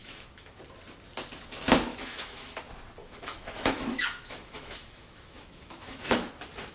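Knife cutting and prying white polystyrene foam packing inserts inside a cardboard box: irregular squeaks and scrapes of the foam, with a few sharper knocks, the loudest about one and a half seconds in and again about six seconds in.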